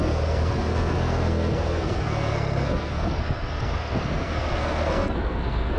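Motorcycle engine running steadily while riding in traffic, with wind and road noise on the bike-mounted microphone.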